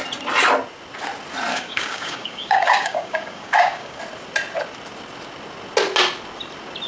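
Hands rustling plastic packaging and handling clear plastic feeder and drinker parts: irregular crinkles and light plastic clicks, loudest at the start, around two and a half to three and a half seconds in and about five and a half seconds in.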